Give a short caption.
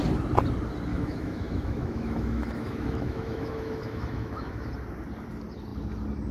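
A car passing along the street.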